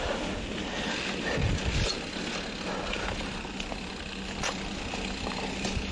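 Mountain bike rolling along a gravel dirt road: steady tyre noise with a few scattered sharp clicks and knocks from stones and the bike.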